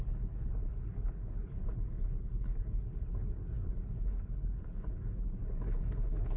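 Tyre and road noise of an electric Tesla rolling along a dirt road, heard inside the cabin: a steady low rumble with scattered light ticks.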